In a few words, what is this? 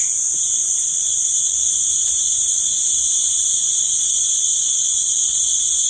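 insects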